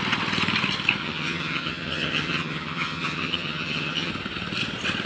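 Small engine of a concrete power trowel running steadily with a fast, even putter.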